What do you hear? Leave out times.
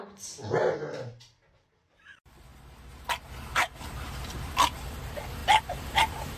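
A Staffordshire bull terrier makes a few short whining sounds.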